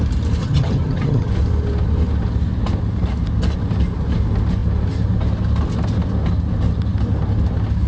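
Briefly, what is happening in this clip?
Narrow-gauge diesel train running steadily, heard from inside: a constant low diesel drone, with scattered clicks and knocks of the wheels on the track.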